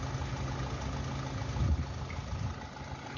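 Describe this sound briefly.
Ashok Leyland truck's diesel engine idling steadily.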